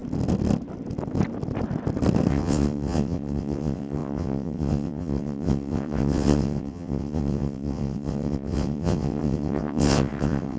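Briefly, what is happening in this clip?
Wind buffeting the microphone of a camera mounted on a road bike at racing speed, over the rumble of tyres on asphalt. Scattered short clicks and rattles run through it as the bike goes over the rough road.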